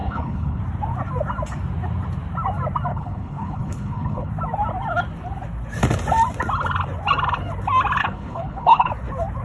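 Domestic turkeys calling in a flock: many short calls throughout, louder and closer together in the second half. A brief burst of noise comes about six seconds in.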